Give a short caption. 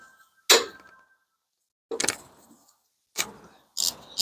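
Irregular metallic clicks and clunks of a wrench with a 14 mm socket working on a rear brake caliper bolt as it is loosened.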